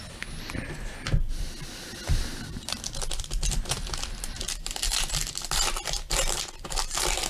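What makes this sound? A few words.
plastic wrapper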